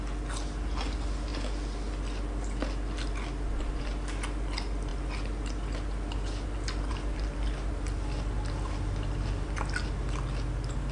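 A person chewing crisp unripe green fruit with the mouth close to the microphone: a steady run of small wet crunches and bites.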